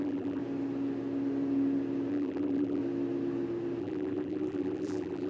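A steady machine hum made of a few even, unchanging low tones.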